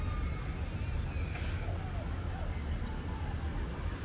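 Night street ambience in a busy shopping lane: a steady low rumble with faint voices of passers-by, and a brief rush of noise about one and a half seconds in.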